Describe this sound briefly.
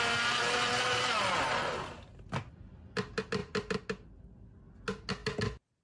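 A small electric motor running with a whine that wavers in pitch.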